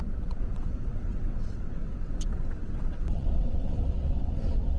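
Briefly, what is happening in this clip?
Steady rumbling cabin noise of an Airbus A380 airliner in flight, heard from inside the passenger cabin.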